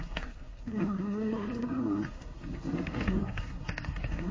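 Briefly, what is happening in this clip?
Bike rattling and clicking over a rough, leaf-covered dirt trail.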